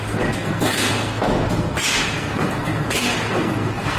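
A steady rhythmic beat of short, sharp hissing strokes, about two a second, over a constant low hum.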